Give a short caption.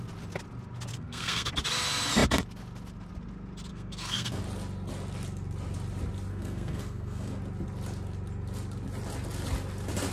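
A quick run of sharp knocks.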